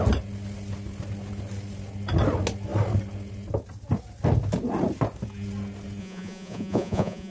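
Dishes and glassware clinking and knocking as they are handled and set down on a table, a handful of sharp knocks, the loudest about four seconds in, over a steady low hum.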